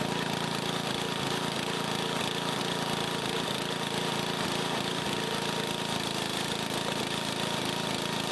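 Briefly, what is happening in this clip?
Small gasoline engine of a towable log splitter running steadily, powering the hydraulic pump while logs are split.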